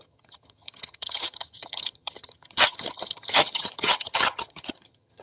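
Plastic wrapping on a pack of baseball cards crinkling and tearing as it is ripped open, in a run of irregular rustles that is loudest in the middle.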